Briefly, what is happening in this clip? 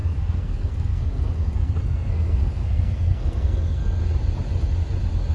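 Steady low rumble of a car driving on a dirt road, heard from inside the cabin: engine and tyre noise with no other distinct events.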